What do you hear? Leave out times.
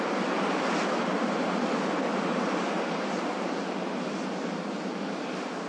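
Ocean surf on a beach: a steady wash of breaking waves that swells and ebbs slowly.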